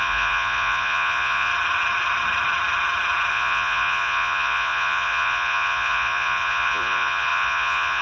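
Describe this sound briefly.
Dapol Class 68 model locomotive's DCC sound decoder playing a steady mechanical running sound through its small onboard speaker, thin and without bass.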